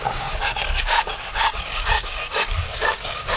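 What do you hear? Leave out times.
Bullmastiff panting with quick, even breaths.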